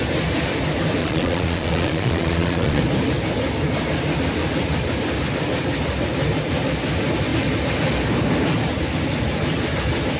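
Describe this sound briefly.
A train running at a steady pace, heard as an even, unbroken noise that does not rise or fall.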